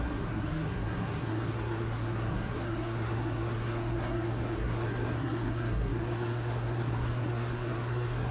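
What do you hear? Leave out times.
Dennis Dart SLF bus's Euro 2 diesel engine and Allison AT545 automatic gearbox heard from inside the saloon.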